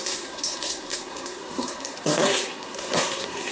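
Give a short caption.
A blade scraping and cutting along the taped seam of a large cardboard box.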